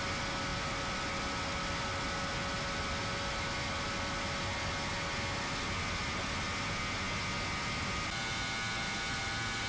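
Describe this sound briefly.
Catamaran powerboat's engines running flat out as the boat accelerates to over 100 mph, a loud steady engine note whose pitch steps up slightly a few times, over a constant rush of wind and water.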